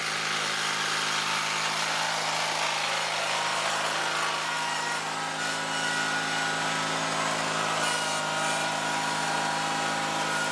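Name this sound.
garden tractor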